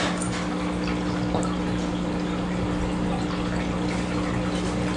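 A running home aquarium: a steady trickle and bubbling of circulating water with a constant low hum from the tank's pump.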